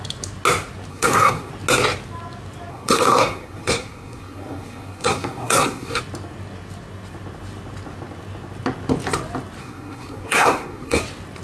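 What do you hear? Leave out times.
A spatula scraping and knocking against a metal kadai as a dry eggplant-and-coconut stir-fry (brinjal thoran) is stirred.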